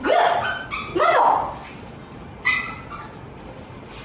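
Small mixed-breed dog barking: two sharp barks in the first second and a half, then a shorter, softer one near three seconds.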